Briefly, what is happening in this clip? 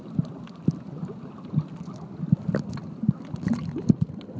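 Muffled underwater noise from a submerged camera: a low, dull rush of moving water with scattered clicks and pops.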